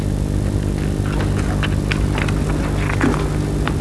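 Pages of paper booklets being turned by a seated audience, heard as scattered faint clicks and rustles over a steady electrical hum from the hall's sound system.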